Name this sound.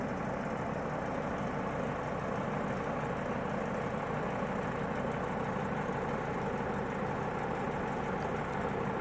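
engine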